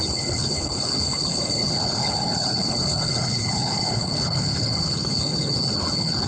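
Steady high-pitched chorus of insects, such as crickets or cicadas, over a low, even outdoor rumble.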